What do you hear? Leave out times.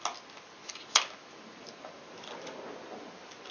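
Irregular sharp clicks and light knocks of small robot-car kit parts being handled and fitted: metal screws and nuts, a screwdriver, and the plastic wheels and gear motors against the chassis plate. There are a few louder knocks among them.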